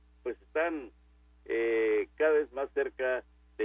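A voice speaking in short phrases, cut off above the range of a telephone line so that it sounds thin. A steady low hum runs under it.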